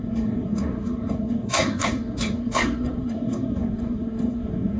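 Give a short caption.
A metal spatula and a knife knocking and scraping against a skillet and a cutting board as chopped onion is pushed into the pan and stirred. About a dozen sharp, irregularly spaced clacks and a few short scrapes sound over a steady low hum.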